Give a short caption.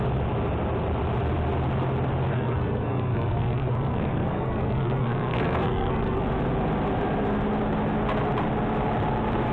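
Automated side-loader garbage truck running as it drives, heard from inside its hopper.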